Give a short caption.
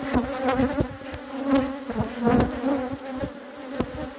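Defensive honeybees buzzing in a loud, continuous swarm around an open hive, with single bees zipping past close by in rising and falling whines. Scattered short clicks and knocks sound throughout.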